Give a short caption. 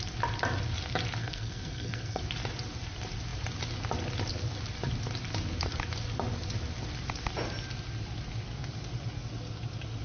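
Chopped garlic, green chillies and dried red chillies sizzling in hot oil, with a steady hiss.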